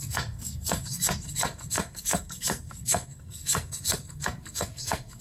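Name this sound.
knife chopping bamboo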